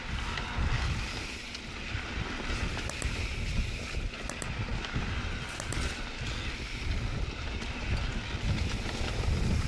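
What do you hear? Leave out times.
Wind buffeting the microphone of a camera on a mountain e-bike riding a rocky, loose-stone singletrack, with the bike knocking and rattling over the stones.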